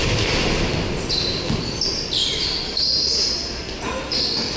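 Basketball bouncing on the court as it is dribbled, with sneakers giving short, high squeaks several times.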